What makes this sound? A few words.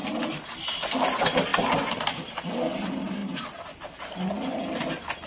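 dog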